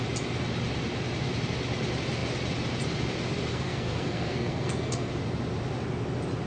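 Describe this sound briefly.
Steady low hum with hiss, with a few faint, sharp mouth clicks from chewing pizza scattered through it.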